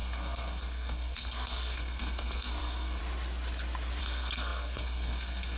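Irregular clicks of a computer mouse and keyboard, a few sharper than the rest, over a steady low hum.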